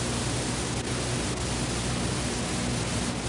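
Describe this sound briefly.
Steady hiss of VHS tape playback with no programme sound on the track, a faint low mains hum under it.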